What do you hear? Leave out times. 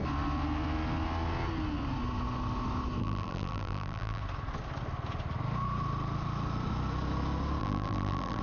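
Sport motorcycle engine at road speed with wind rushing over the camera.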